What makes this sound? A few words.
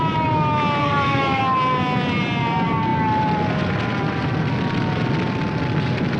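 fire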